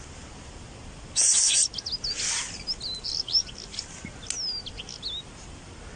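Small birds chirping faintly in quick, high, rising and falling notes from about one and a half seconds in. Just before them comes a brief rustling noise, the loudest sound.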